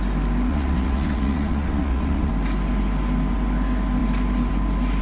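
Steady low background hum, with a few faint, brief swishes of hands sliding over and handling a plastic-wrapped wooden box.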